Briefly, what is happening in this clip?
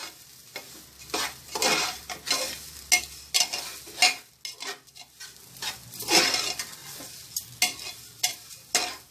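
Rice frying in oil in an open aluminium pressure cooker, stirred with a utensil.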